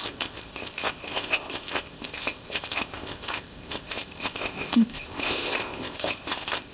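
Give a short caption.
Close-miked biting and chewing of a honey-glazed baked chicken drumstick: a steady run of small sticky clicks and smacks as the skin and meat are bitten and chewed.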